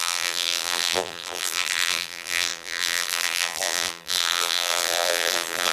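Clear plastic wrapper around a pack of modelling-clay sticks crinkling and crackling as it is handled and peeled open, getting louder a little after four seconds in.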